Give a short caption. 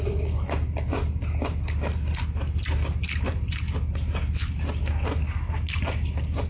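Close-mic chewing of fried shrimp and rice, with many crisp crunches and wet mouth clicks.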